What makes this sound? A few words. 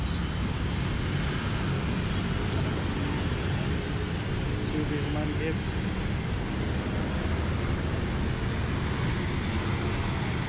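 traffic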